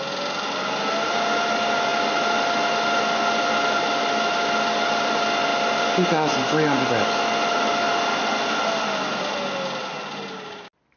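Axminster AT508WL woodturning lathe with its drive belt on the middle pulley, spinning up with a rising whine and then running steadily at speed. Near the end it winds down with a falling whine, then cuts off suddenly.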